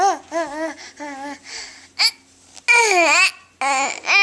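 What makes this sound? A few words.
baby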